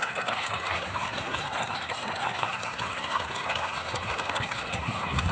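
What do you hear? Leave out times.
Shallow river water running and splashing over rock ledges, a steady trickling rush.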